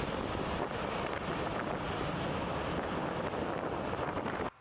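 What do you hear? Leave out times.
Loud steady rushing roar of wind buffeting the microphone mixed with a jet airliner's engines on the runway.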